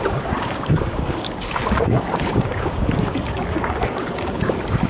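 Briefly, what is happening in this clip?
Kayak paddle strokes dipping and splashing in the lake water, with water lapping along the plastic hull of a Hunter Fishing Up sit-on-top fishing kayak; the splashes come irregularly over a steady wash of water and some wind on the microphone.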